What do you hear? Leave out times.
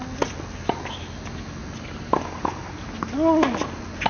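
Tennis ball struck back and forth with rackets in a baseline rally on a hard court.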